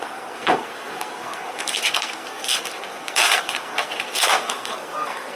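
Trading cards being flicked and slid through by hand, a series of short papery swishes and snaps, the loudest about three and a half and four and a half seconds in.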